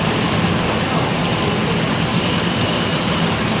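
Steady rushing hiss of steam and water spraying from a hot-spring vent in a rocky stream bank, with a low hum underneath.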